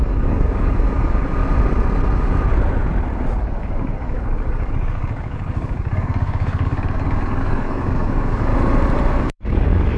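Motorcycle running on the road, its engine mixed with wind rushing over the camera's microphone, as the bike slows and then picks up speed again. The sound cuts out suddenly for a moment near the end.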